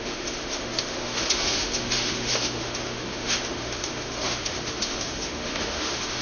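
A chihuahua's claws ticking on a tile floor and its body rustling through a pile of plush toys as it searches, giving a string of light, irregular clicks.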